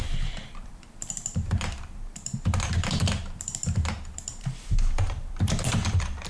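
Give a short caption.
Typing on a computer keyboard: quick irregular runs of keystrokes broken by brief pauses.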